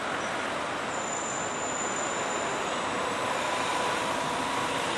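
Steady street traffic noise, an even rush of passing vehicles with a faint whine rising slightly about halfway through.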